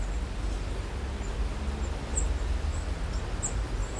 Lithuania, Utena, city hum, birds, water
19 January, 15:20